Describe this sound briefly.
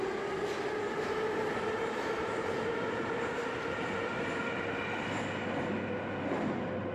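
Ezh3/Em-508T metro train pulling out of the station.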